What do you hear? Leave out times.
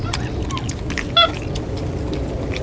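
White-fronted capuchin monkey eating a piece of red fruit: faint, irregular wet clicks and smacks of chewing and biting.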